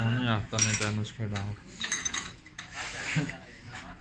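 A voice briefly, then light metal clinks and taps from small parts and tools as a diesel injection pump is assembled.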